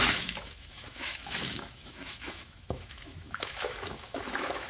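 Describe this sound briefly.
A large soapy sponge is squeezed and released in a basin of sudsy water.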